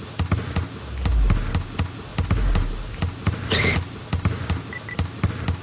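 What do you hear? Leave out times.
Basketballs bouncing in quick, irregular dribbles.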